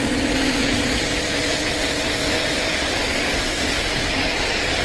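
Steady, even background hum with a faint drone, level throughout, with no distinct knocks or spray.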